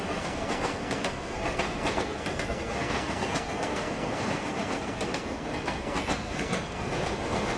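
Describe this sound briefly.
Freight train of tank cars, boxcars and flatcars rolling past: a steady rumble with a rapid clickety-clack of steel wheels on the rails.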